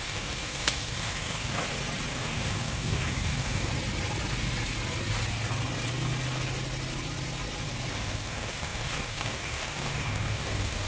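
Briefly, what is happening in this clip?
Food sizzling steadily in hot oil in a cooking pan, over a low steady rumble.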